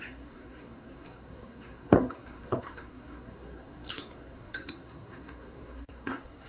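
Tableware sounds during a meal: two sharp knocks about one and a half seconds in as a plate is set down on the table, then scattered small clicks of chopsticks against dishes, over a faint steady hum.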